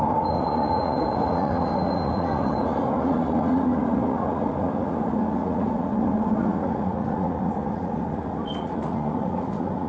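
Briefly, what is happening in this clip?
LRT Jabodebek electric light-rail train running on its elevated track, heard from inside the front cab: a steady rumble of steel wheels on rail with a motor hum, growing slightly quieter as the train slows.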